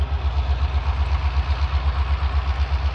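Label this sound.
diesel locomotive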